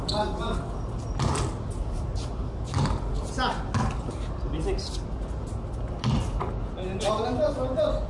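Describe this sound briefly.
A basketball being dribbled on a concrete court: sharp, irregular bounces throughout, mixed with players calling out now and then.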